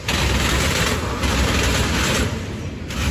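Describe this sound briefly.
Freight train of tank cars and autorack cars rolling past.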